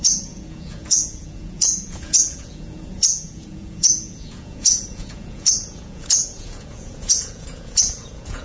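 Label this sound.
songbird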